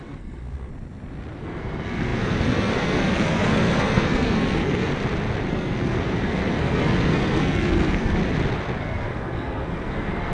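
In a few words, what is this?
model airplane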